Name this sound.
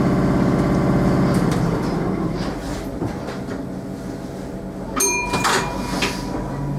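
train doors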